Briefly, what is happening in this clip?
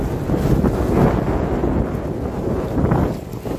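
Wind buffeting the microphone on an open boat.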